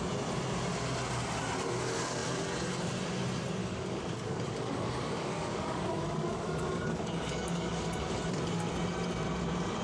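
Ride noise aboard an electric trike on a city street: a steady rumble of tyres and road with a low steady hum, a few light clicks, and one sharp knock near the end.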